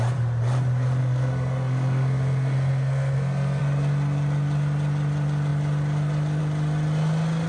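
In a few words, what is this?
pulling tractor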